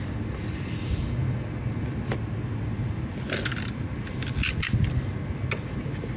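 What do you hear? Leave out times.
A sheet of paper being handled, folded and creased by hand.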